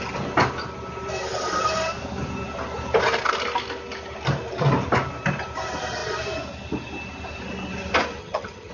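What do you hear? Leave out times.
Tractor-driven Tajfun RC 380 firewood processor (saw-splitter) running under load.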